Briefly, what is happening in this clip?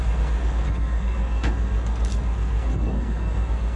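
Heavy wrecker's diesel engine running steadily at raised revs to drive its hydraulic winches, a loud, deep drone with a fast, even pulse.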